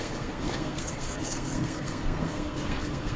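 Fingers pressing and rubbing raw pizza dough along the edge of a round metal baking pan, sealing the top layer of dough to the bottom one: soft, irregular rubbing with light scratchy touches.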